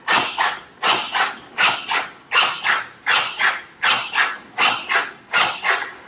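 Zoll AutoPulse mechanical CPR device running compressions: its motor cinches and releases the LifeBand around the manikin's chest in a steady rhythm of about 80 strokes a minute. Each stroke is a loud mechanical burst in two quick parts. The strokes stop near the end.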